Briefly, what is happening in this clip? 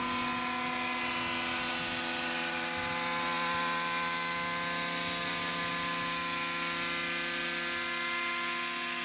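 Radio-controlled scale model helicopters in flight: a steady whine of rotor and drive made of several held tones. The first is an AS350 Squirrel-style model.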